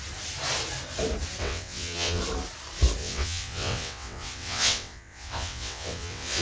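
Board duster wiped back and forth across a chalkboard, erasing chalk writing: a run of scratchy rubbing strokes, about two a second.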